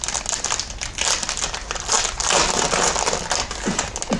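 Plastic cellophane wrapper of a 2020 Donruss Optic football cello pack crinkling and tearing as it is opened by hand, with irregular crackles and a few louder crinkles around the middle.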